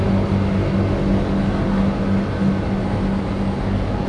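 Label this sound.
street ambience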